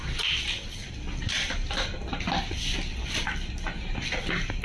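Scattered light clicks, taps and rustles from a water bottle in a silicone sleeve being handled, fingers working its metal cap.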